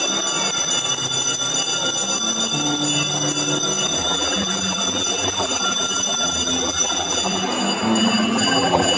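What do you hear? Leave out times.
Church bells ringing on and on.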